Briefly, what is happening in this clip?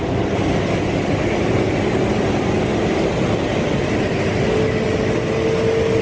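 Heavy dump truck loaded with gravel, its diesel engine running hard as it tries to climb soft, wet mud.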